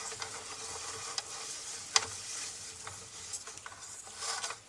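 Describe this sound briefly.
Sewer inspection camera's push cable being fed down the line: irregular clicks, rattles and scraping rubs over a steady faint hum.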